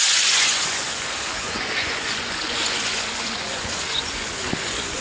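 Beach ambience: a soft wash of surf on sand at the start, hissing and fading over about a second, then a low, steady background hiss of calm sea.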